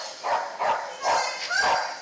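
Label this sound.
dog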